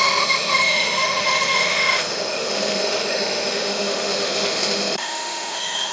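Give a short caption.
Band saw cutting a thick wooden plank along a marked curve.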